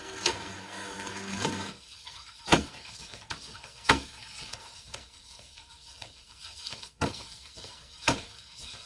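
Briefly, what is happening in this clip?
Stick blender motor humming steadily in a pot of cold process soap batter, emulsifying the oils and lye, with sharp clicks as the blender head knocks the pot.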